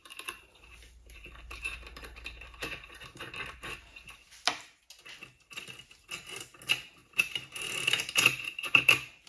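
Irregular clicking, tapping and scraping of small hard objects being handled, with one sharp click about halfway; the clatter gets busier and louder near the end.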